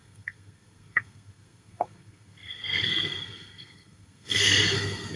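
A man breathing out slowly twice, faint sighing exhalations about three and five seconds in, with a few soft clicks before them.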